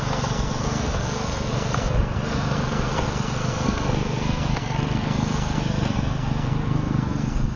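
An airless paint sprayer's motor running steadily, with the hiss of white field paint spraying from the hand gun in two long bursts that stop about five seconds in.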